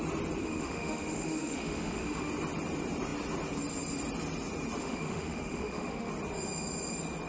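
Prague metro 81-71M train running into the station alongside the platform: steady rumble of wheels and traction gear, with a thin high wheel squeal held throughout.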